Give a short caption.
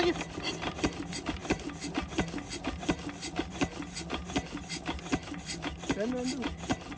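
A 12 hp single-cylinder diesel water-pump engine being turned over by hand with its starting handle, its flywheels giving a fast, even run of rasping chuffs as it begins to smoke.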